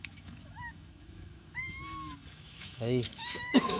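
Short, high-pitched animal calls: a brief rising one, a held one about two seconds in, and several more near the end.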